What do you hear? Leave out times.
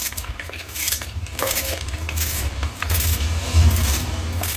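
Knife blade scraping the ridged skin off a bitter gourd (karela) in repeated short strokes.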